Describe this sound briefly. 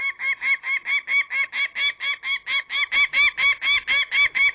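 Peregrine falcon calling.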